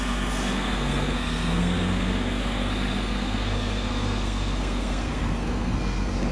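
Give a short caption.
Steady city street traffic noise, with a city bus's engine running.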